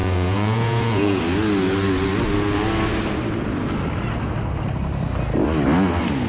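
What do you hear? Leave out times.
Alta Redshift electric dirt bike's motor whining at race speed, its pitch rising and falling again and again with the throttle. A low steady hum runs beneath it.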